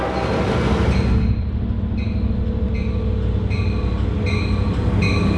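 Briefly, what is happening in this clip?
A Long Island Rail Road DM30AC diesel locomotive passing: a short blast of its horn.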